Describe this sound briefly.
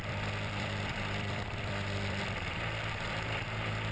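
Honda RC51's V-twin engine running at road speed, its note dropping and climbing again several times, with a steady rush of wind over it.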